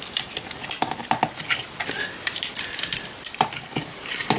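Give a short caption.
Small screwdriver prying and scraping at a Flip Ultra camcorder's plastic housing and circuit board as it is taken apart, with irregular small clicks and ticks of plastic and metal parts.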